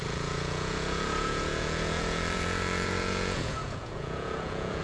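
Motorcycle engine running under way, its pitch climbing slowly, then dropping sharply about three and a half seconds in, with wind rush on the microphone.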